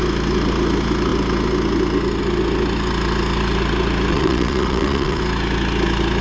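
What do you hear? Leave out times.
Drain-jetting machine's engine and high-pressure pump running steadily under load.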